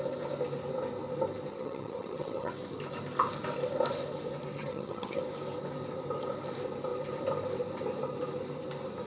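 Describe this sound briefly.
Three-bladed cartridge razor scraping in short strokes through long stubble on a gel-lathered scalp, over a steady background hiss.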